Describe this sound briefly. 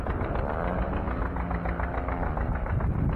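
Radio-controlled model airplanes flying overhead, their engines running continuously with the pitch repeatedly rising and falling as the planes swoop past and manoeuvre.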